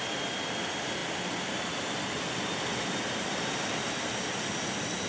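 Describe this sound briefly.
Steady loud noise inside a C-17 transport in flight: its turbofan engines and rushing air, with a faint high whine that drifts slowly in pitch.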